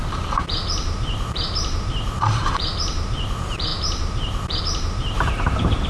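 A songbird singing a short high two-part phrase, a rising note then a lower one, repeated about once a second over steady outdoor background noise. Two sharp clicks sound, one about half a second in, the other a couple of seconds later.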